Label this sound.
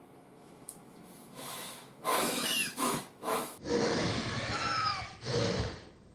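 breathing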